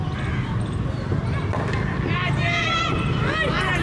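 A single sharp crack of a cricket bat striking the ball, about two seconds in. Shouting voices follow as the batsmen set off for a run.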